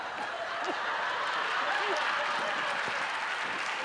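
Studio audience applauding steadily, with a few brief voice sounds mixed in.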